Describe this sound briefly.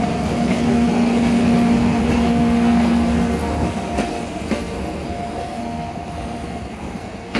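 JR EF64 1000-series electric locomotive slowly towing a set of E217-series commuter cars past: a steady hum and rumble grows louder as the locomotive approaches and peaks as it passes.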